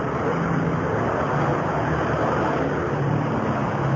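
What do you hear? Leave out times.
Street traffic.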